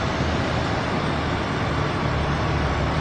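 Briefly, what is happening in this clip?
Diesel multiple unit running as it draws slowly into the station platform: a steady low engine drone with a faint rising whine.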